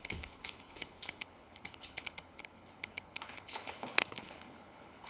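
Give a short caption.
Irregular light clicks and taps from a handheld camera being handled and moved.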